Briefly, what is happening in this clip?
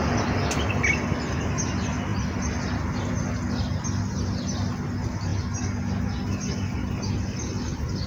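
Outdoor ambience: a steady low hum, with a few short bird chirps now and then.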